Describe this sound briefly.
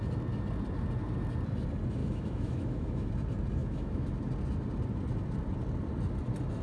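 Airbus A319 cabin noise on approach: a steady roar of airflow and engines.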